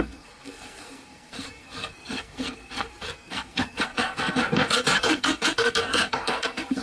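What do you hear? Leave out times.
Wooden rails being handled on a threaded-rod planer jig.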